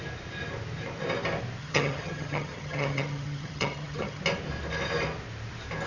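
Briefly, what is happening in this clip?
Footsteps of women's low-heeled shoes on a tiled floor.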